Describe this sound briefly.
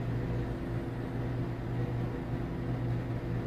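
Vehicle engine idling with a steady, even hum.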